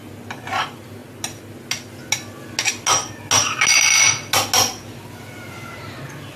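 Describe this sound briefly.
Metal cutlery clinking and scraping against a glass mixing bowl as a knife knocks butter into melted chocolate.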